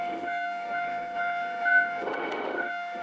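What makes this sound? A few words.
level crossing bell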